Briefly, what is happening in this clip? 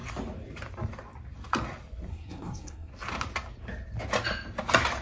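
Pet fancy rats scuffling in a cardboard box as they fight over a chicken bone: claws scrabbling, scratching and tapping on the cardboard in irregular flurries.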